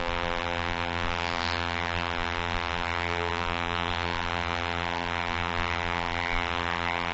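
Rural outdoor ambience with a low steady rumble and a few faint bird chirps, as the last of a steam locomotive's whistle dies away in the first second.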